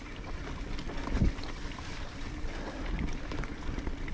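Trek Supercaliber mountain bike riding over a rough, wet dirt track: steady tyre rumble with occasional knocks over bumps, the strongest about one and a half seconds in. Wind noise on the body-mounted GoPro microphone.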